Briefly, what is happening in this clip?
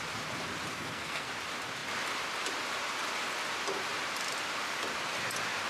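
A steady rushing hiss.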